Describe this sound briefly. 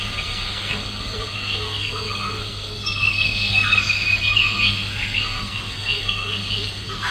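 Dawn chorus of several birds calling at once: a regular series of single repeated notes, a short trill and fast runs of notes, over a steady high buzz of insects and a low steady hum.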